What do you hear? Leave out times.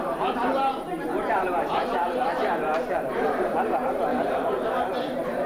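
Many people talking at once: a crowd's overlapping chatter, with no single voice standing out, echoing in a hall-like room.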